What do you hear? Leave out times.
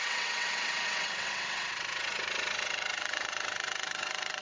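Jigsaw with a fine blade cutting a 2 mm plastic hobby-glass sheet, running without a break.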